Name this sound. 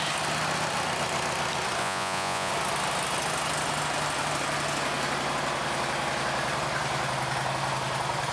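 motorcycle engine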